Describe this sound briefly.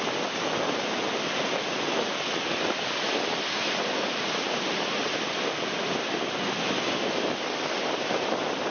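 Sea surf breaking and washing in the shallows of a sandy beach, a steady rush of waves.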